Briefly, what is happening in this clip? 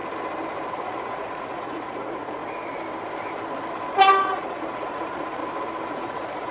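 Diesel shunting locomotive's engine running steadily.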